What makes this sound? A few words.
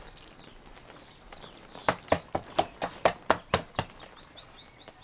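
hand patting meat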